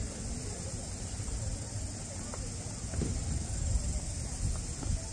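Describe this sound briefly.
Steady high-pitched insect chorus, an even hiss held without a break, over faint voices of people chatting.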